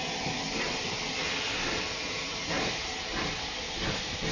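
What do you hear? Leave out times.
Bulleid Battle of Britain class steam locomotive pulling away from a standstill: a steady hiss of steam.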